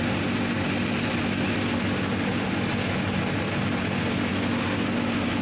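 Dental chair's hydraulic pump motor running with a steady hum, driving the backrest.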